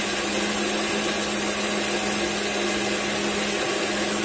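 Electric mixer grinder running steadily at full speed, its small stainless steel jar grinding ginger, garlic, onion and whole spices into a wet masala paste, with a constant motor hum under the grinding noise.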